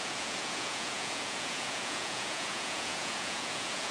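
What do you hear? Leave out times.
Heavy water discharge pouring through the open spillway gates of a dam: a loud, steady roar of rushing, churning water that never lets up.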